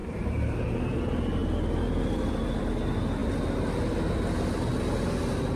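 Small wooden boat's stern-mounted engine running steadily as the boat approaches, its high whine rising slowly in pitch.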